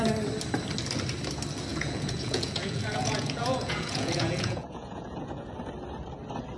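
Industrial twin-shaft shredder's toothed cutter blades grabbing and tearing a sheet-metal oil can, a dense run of irregular crunching and clanking. About four and a half seconds in, the sound drops suddenly to a quieter, steadier machine noise.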